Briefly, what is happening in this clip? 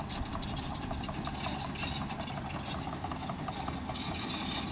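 Miniature bulldozer's engine running steadily under a continuous clanking rattle of its tracks and the stone it is working.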